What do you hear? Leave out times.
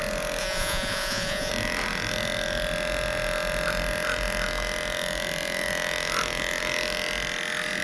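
Cordless electric dog clippers running steadily, a constant buzzing hum as they shave the dog's coat, with a few faint clicks.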